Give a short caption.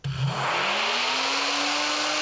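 SPAL 16-inch electric pusher fan on a car radiator, bench-run off a car battery.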